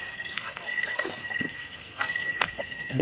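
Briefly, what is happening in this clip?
Insects chirping: a rapidly pulsing trill over a steady high buzz, with a few faint knocks.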